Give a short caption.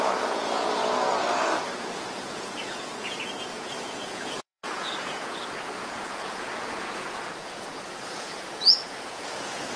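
Steady outdoor ambient noise, broken by three brief silent gaps where clips are cut together.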